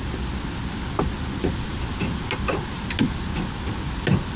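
Single raindrops tapping on a car windscreen, heard from inside the car: about six irregular ticks, the loudest a little after three and four seconds in, over a faint steady background.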